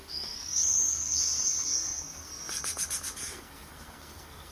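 A small bird chirping: a run of high, slurred notes, then a quick dry rattle of about half a dozen clicks, over a low steady hum.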